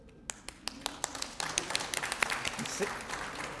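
Crowd applause: a few scattered claps about half a second in, building into denser clapping.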